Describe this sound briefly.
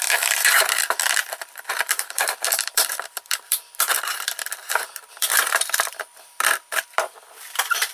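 Scissors snipping the ties that hold a toy figure in its box, amid the tearing and rustling of cardboard and plastic packaging: a long, irregular run of sharp clicks and scrapes.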